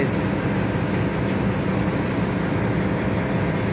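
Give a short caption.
Steady low hum of harbour background noise.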